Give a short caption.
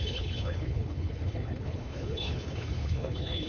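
Babble of a large seated crowd on a street, over a steady low rumble of traffic.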